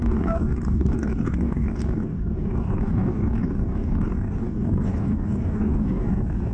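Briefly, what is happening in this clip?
Mountain bike descending a rough trail: a steady low rush of wind on the microphone and rolling tyres.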